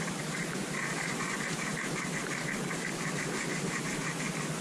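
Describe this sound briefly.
Skis sliding slowly over crusty, chopped-up snow.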